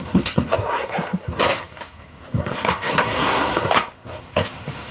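A clear plastic clamshell container and a small cardboard box being handled and stacked on a table: a string of knocks and clicks with some rustling, the loudest knock about three and a half seconds in.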